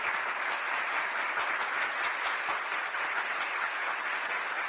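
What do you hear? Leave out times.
Sustained applause from a large crowd.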